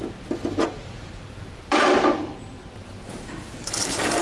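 Metal tools and brake parts being handled and set down: a few light clinks, then a loud short rattle about one and a half seconds in and a longer clatter about three and a half seconds in.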